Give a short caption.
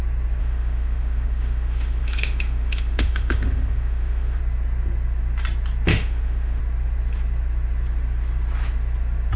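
Steady low electrical hum.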